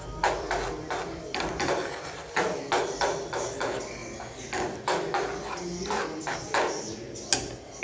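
Metal spoon scraping and clinking against a ceramic plate as it spreads rice. The strokes are irregular, roughly two a second, with one sharper clink near the end.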